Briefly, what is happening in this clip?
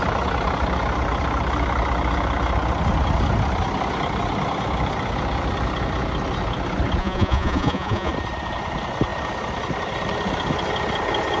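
Mercedes-Benz diesel engine of a 2005 Sterling day-cab truck idling steadily.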